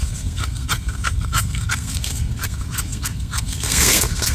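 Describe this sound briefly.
Small knife blade scraping and paring the dirt-caked stem base of a freshly picked porcini mushroom: a run of short scratchy strokes.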